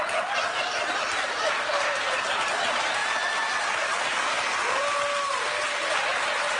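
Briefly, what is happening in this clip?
Studio audience applauding steadily, with a few voices heard faintly over the clapping.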